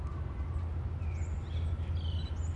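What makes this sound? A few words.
diesel locomotive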